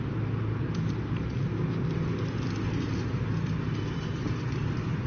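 A steady low hum, with faint light ticks and rustles from hands pressing a coarse dry spice rub onto fish pieces on a steel plate.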